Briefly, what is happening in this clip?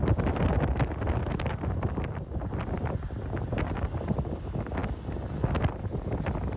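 Volvo A30F articulated dump truck's six-cylinder diesel running as it drives over dirt.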